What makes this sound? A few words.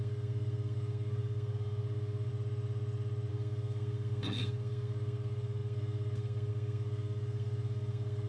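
hum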